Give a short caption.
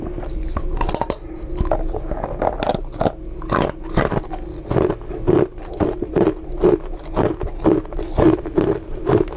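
Close-up crunching of hard frozen coloured ice pieces being bitten and chewed, a rapid run of sharp cracks and crunches that keeps going.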